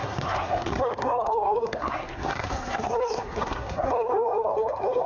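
A dog howling and whining in drawn-out, wavering calls, once about one and a half seconds in and again in a longer call near the end.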